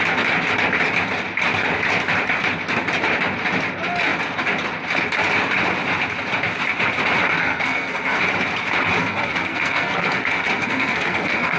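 Heavy rain pouring down: a steady dense patter of many small drop hits that keeps on without a break.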